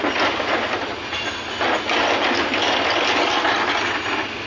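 Metal parts of an opened motorcycle engine crankcase clicking and rattling as its gears, shafts and bearings are handled and turned by hand.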